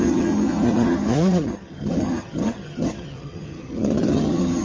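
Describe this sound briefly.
Dirt bike engine being ridden hard, its pitch rising and falling again and again as the throttle is opened and rolled off, with a few brief dips where the throttle is shut.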